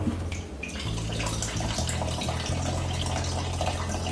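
Old gasoline trickling out of a motorcycle fuel tank in a thin, steady stream, draining slowly.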